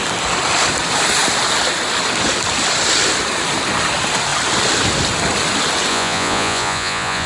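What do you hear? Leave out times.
Strong wind buffeting the microphone over the steady rush of waves and spray along a Hobie 14 catamaran sailing fast in 25–30 knots.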